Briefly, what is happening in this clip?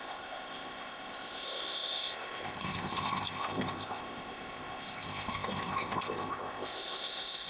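Scuba diver's regulator breathing underwater, heard faintly.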